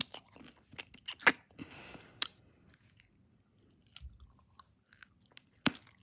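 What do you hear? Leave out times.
A Jolly Rancher hard candy being chewed close to the microphone: irregular sharp crunches throughout, with a few louder cracks.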